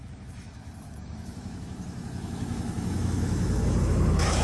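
A motor vehicle's engine running with a low, steady hum that grows gradually louder, as if approaching, with a short burst of noise near the end.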